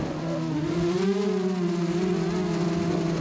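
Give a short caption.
QAV carbon-fibre racing quadcopter's motors and propellers buzzing in flight, heard from on board. The buzz holds a steady pitch with several brief swoops up and down in pitch.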